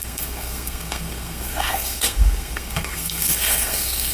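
Clear plastic clamshell box of honeycomb being handled and pried open: scattered light clicks and crinkling of the thin plastic, with one sharper click about two seconds in.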